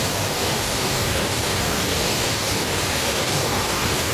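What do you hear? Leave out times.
Bou Sra waterfall's water rushing down in heavy flow.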